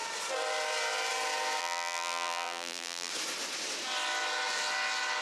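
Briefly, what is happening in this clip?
A passing BNSF intermodal train's lead locomotive sounds its air horn in two long, steady blasts with a short gap between. Under the horn runs the rumble and wheel clatter of the locomotives and double-stack container cars going by.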